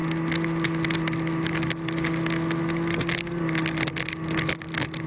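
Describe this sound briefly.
1997 Dodge Ram's 5.9 Cummins turbo-diesel heard from inside the cab while driving.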